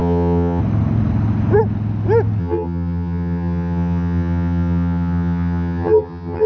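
Dog barking at a drone: three sharp barks about two seconds in and two more near the end, over a steady low hum.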